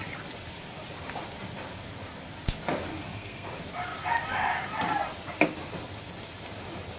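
A rooster crows once, about three and a half seconds in, over the steady sizzle of pork fat frying in hot oil. A few sharp clinks of a metal ladle against the pan come before and after the crow.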